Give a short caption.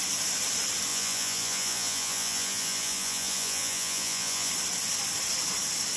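Large vertical band saw running steadily, a continuous even hiss of the moving blade and its drive with no distinct strokes or changes.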